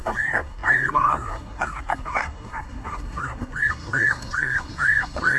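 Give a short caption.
Several newborn puppies whimpering nonstop, a dense stream of short, high cries that rise and fall, often overlapping.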